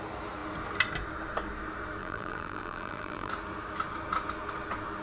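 Steady whir of a fan on a microsoldering bench, with a few light, sharp clicks of small tools against the circuit board starting about half a second in.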